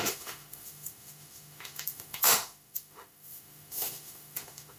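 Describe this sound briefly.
Plastic shrink wrap being picked at and pulled off a vinyl LP sleeve: scattered faint crinkles and clicks.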